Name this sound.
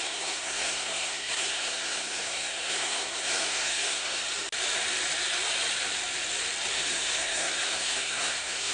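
knitting machine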